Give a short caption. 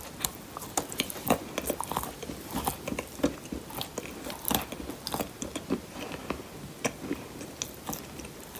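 Close-miked biting and chewing of chunks of dark grey clay: a steady run of small crisp crunches and crackles, with a sharper bite now and then.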